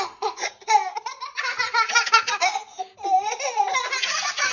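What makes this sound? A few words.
child laughter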